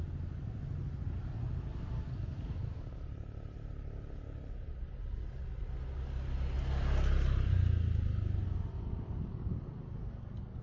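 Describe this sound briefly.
Riding a motorcycle.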